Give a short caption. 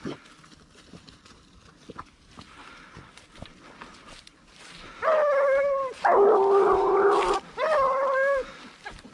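Ariégeois hound giving voice.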